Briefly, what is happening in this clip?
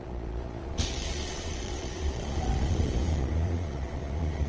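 Seibu 2000 series electric train running along the track, a steady low rumble heard in the driver's cab.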